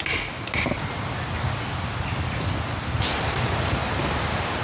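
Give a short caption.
Kindling being chopped on a rock.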